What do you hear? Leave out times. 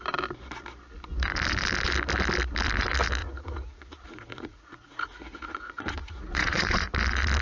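Scraping and rubbing of a handheld camera being handled.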